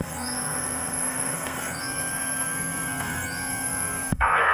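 Steady hiss with a few faint steady tones and thin rising whistles about every second and a half, heard through a light aircraft's radio and intercom between transmissions. The hiss jumps louder near the end.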